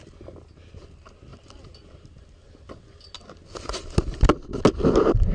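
Handling noise from a jostled camera. A few sharp knocks about three and a half to four and a half seconds in, then a second of loud rubbing and scraping against the microphone.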